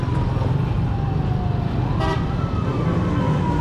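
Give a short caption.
A siren wailing over the steady low rumble of a Honda CG 125 motorcycle ride.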